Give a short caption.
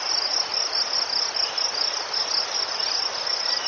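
Crickets chirping: one high-pitched, rapidly pulsing trill that goes on without a break, over fainter, lower chirps of other crickets.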